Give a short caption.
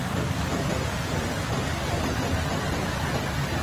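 McDonald Creek's clear mountain water rushing over rock ledges and through small rapids, a steady, unbroken rush.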